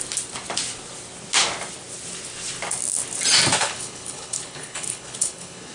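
Small knocks and clicks of handling, with a sharp knock about a second in and a longer rustle of fabric a couple of seconds later as a person settles into an upholstered armchair.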